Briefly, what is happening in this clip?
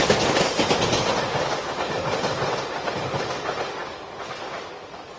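Limited express electric train passing at speed, its wheels clattering rapidly over rail joints.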